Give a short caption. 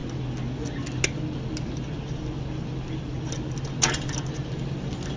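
Pliers clinking against a stiff old stainless shackle and sail block as the shackle is worked loose.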